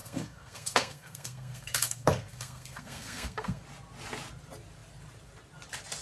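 Loudspeaker cabinet and its wire being handled and set in place, giving a few sharp knocks and clatters, the loudest about one and a half seconds in. A low hum runs underneath.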